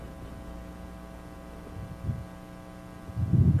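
Low, steady electrical mains hum from the recording or sound system, with a soft knock about two seconds in. A man's voice calls out near the end.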